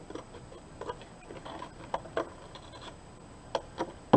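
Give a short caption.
Scissors snipping through a paper plate: faint, separate snips and clicks spaced irregularly as the blades work around a circular eye hole.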